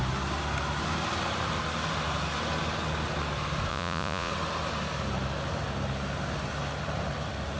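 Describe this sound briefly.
Kubota tractor diesel engines running steadily under load, dragging implements through flooded paddy mud.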